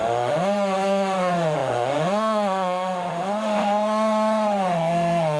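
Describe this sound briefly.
Husqvarna 390 XP two-stroke chainsaw cutting into a large tree trunk at full throttle.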